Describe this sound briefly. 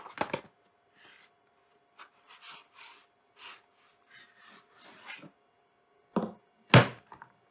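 Unpacking a new chainsaw bar and chain by hand: rustling and scraping of the cardboard packaging, with a few sharp knocks as the steel bar and chain are handled and set down on the plywood bench.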